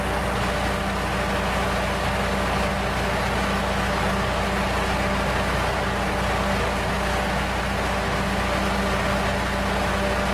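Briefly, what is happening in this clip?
Steady hum of the CP Holiday Train's diesel engine running, with several low tones that hold unchanged and no clack of wheels.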